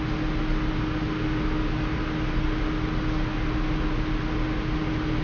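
Steady fan-like hum and hiss with a constant low tone, unchanging throughout.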